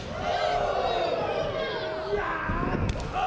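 A thump just after the start, then a long, slightly falling held shout, then the smack of a big boot kick landing on a wrestler near the end.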